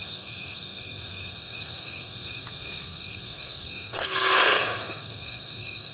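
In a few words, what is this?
air rifle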